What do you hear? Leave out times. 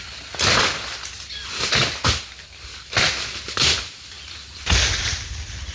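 A blade chopping at wood or brush.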